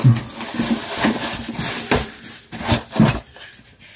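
Bubble wrap and cardboard rustling and crinkling as a wrapped item is pulled out of a shipping box, with a few soft bumps; it goes quiet near the end.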